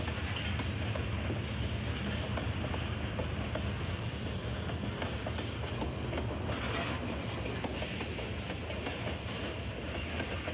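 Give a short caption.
Freight train of covered hopper cars rolling past, their steel wheels running on the rails in a steady low rumble.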